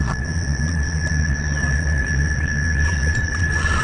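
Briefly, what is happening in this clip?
A steady, high-pitched insect drone, one even unbroken tone, over a constant low outdoor rumble.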